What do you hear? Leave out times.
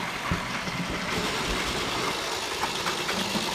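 Fleischmann 1308 model steam locomotive running along the track with its wagons, its electric motor and gearing running steadily and the wheels rolling on the rails. The sound fades a little.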